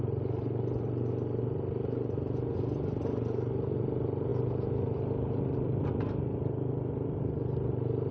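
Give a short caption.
Motorcycle engine heard from the saddle: idling with an even pulsing beat.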